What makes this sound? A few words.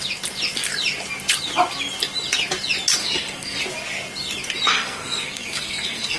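chicken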